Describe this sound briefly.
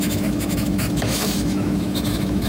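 Wooden pencil writing a word on a paper workbook page: faint, irregular scratching strokes of the lead on paper.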